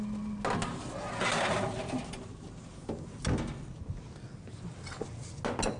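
Metal baking tray clattering as it is slid onto a wall-oven rack, then the oven door shutting with a knock a little later. A couple of light clicks near the end.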